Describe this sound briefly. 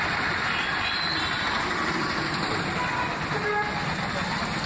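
Steady street traffic: motorcycle and auto-rickshaw engines and passing vehicles, with a few short horn toots.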